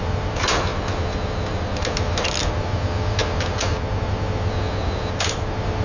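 Steady low industrial hum with a few faint steady tones, broken by scattered sharp mechanical clicks and clacks, the loudest about half a second in. The hum cuts off suddenly near the end.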